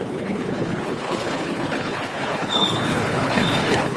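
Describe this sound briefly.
Road traffic noise on a busy city street, with wind rumbling on the microphone as the camera moves along.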